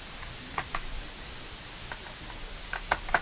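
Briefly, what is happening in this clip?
Irregular light plastic clicks and taps as a laptop's RAM compartment cover plate is pressed and fitted back onto the plastic underside of the case, about a dozen clicks spread unevenly.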